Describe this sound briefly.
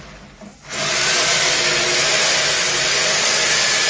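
Electric high-pressure drain jetter (pressure-washer pump) running steadily while its hose jets water into a clogged floor drain, a loud, even hiss over a motor hum.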